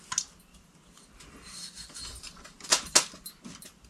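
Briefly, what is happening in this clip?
Hands handling electrical wires and twisting plastic wire nuts onto them at a metal junction box: scattered small clicks and scrapes.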